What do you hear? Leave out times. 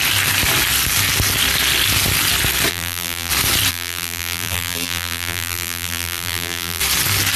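Sliced onions, garlic and curry leaves sizzling in hot oil in a frying pan, stirred with a wooden spatula.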